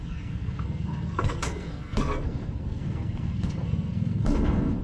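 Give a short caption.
Boxing gloves hitting a hanging heavy bag: about a dozen punches at an uneven pace, some landing in quick pairs as combinations.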